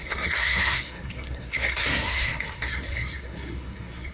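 Hooked fish splashing at the water's surface against a boat's hull, in two bursts, about half a second in and about two seconds in.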